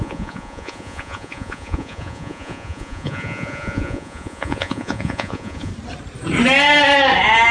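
Goat bleating loudly twice near the end, two long wavering calls back to back, after faint rustling and a fainter high-pitched call.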